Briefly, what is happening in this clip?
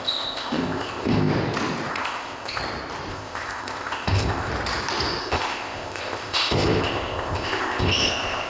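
Table tennis balls bouncing and clicking in a gym hall, with scattered louder knocks, short high squeaks and background voices.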